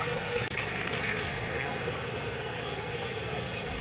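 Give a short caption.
Massey Ferguson 240 tractor's three-cylinder diesel engine idling steadily while the tractor stands still.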